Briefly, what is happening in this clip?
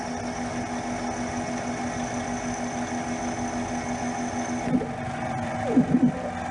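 CNC-converted mini lathe running under program: a steady spindle motor hum with the stepper motors' held tones, which shift in pitch several times as the carriage feeds. A two-flute end mill is drilling and boring aluminum.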